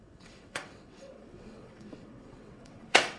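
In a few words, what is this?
breathing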